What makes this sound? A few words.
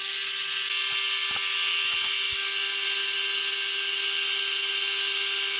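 belt sander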